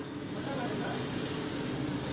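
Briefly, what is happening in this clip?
Steady background rumble and hiss, with faint voices in the background.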